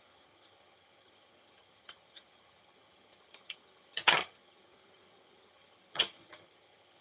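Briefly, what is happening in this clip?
Scissors and a metal ruler handled on a wooden tabletop: a few separate sharp clicks and knocks.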